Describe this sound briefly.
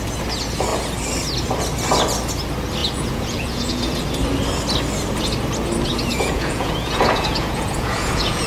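Many small birds chirping and calling in short, scattered notes over a steady background of outdoor noise.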